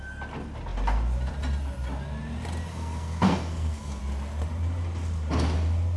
Ha'Carmel, Tel Awiw, Izrael - muggy soiree at Shuk Ha'Carmel I
muggy soiree at Shuk Ha'Carmel
July 2015
no-cut